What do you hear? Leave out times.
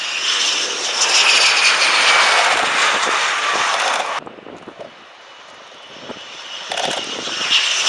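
Panavia Tornado GR4 jet flying low on landing approach with its gear down: the twin RB199 turbofans roar with a high whine that falls in pitch as it passes.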